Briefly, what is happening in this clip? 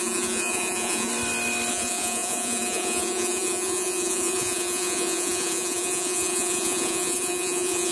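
Bosch Aquatak 125 electric pressure washer running steadily: its pump motor hums under the hiss of the high-pressure jet blasting hardened moss and cement off a concrete floor.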